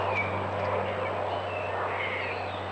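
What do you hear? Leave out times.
Small birds chirping and singing, in short scattered phrases, over a steady low hum and a thin, faint, high-pitched whine.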